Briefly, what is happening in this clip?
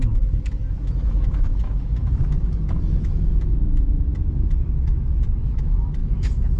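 Car interior noise from a slowly driven car: a steady, heavy low rumble of engine and road, with faint voices talking at times.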